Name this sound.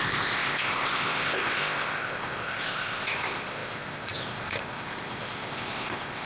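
frying wok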